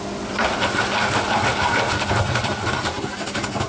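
Silicone pastry brush greasing the inside of a metal springform cake tin with butter: a quick run of faint brushing and tapping strokes that starts about half a second in and trails off toward the end.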